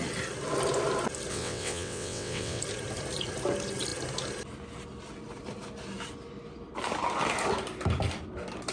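Kitchen tap running into a stainless steel sink while hands are rubbed under the stream. The water stops about four and a half seconds in, and near the end come a few knocks and one low thump.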